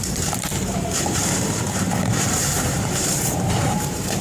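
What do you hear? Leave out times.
Pressed baking soda blocks being broken and crushed between fingers: a steady run of crisp crunches and crumbling crackles, with fragments pattering into loose powder.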